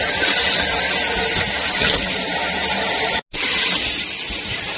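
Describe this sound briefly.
Aerosol can filling and crimping machinery running.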